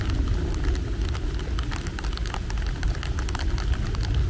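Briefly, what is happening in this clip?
Rain falling, with raindrops pattering in many irregular sharp ticks, over a steady low rumble of wind buffeting the microphone.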